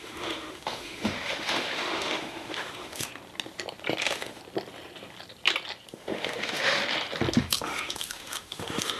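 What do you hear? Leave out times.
Two people chewing and biting into McDonald's chicken nuggets and french fries, with many small crisp crunches and wet mouth sounds that keep coming irregularly.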